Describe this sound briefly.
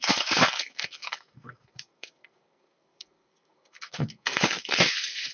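Foil trading-card pack being torn open and its wrapper crinkled.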